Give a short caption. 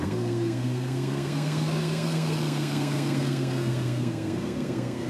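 Ferrari F40's twin-turbo V8 running as the car moves off at low speed.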